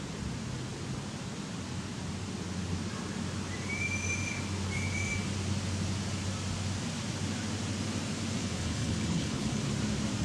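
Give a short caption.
Sound-fitted ride-on model of a KiwiRail DFB diesel locomotive.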